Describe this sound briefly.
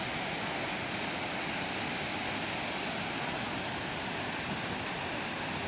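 Dhuandhar Falls on the Narmada River, a broad cascade over marble rock, giving a steady, unbroken rush of falling water.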